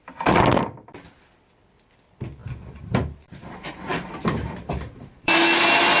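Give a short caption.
Bosch plunge router running in three loud spells while cutting a 9 mm groove along a wooden board, each spell starting and stopping abruptly.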